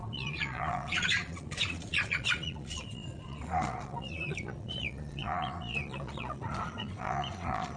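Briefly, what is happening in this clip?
Native chickens clucking, many short calls one after another.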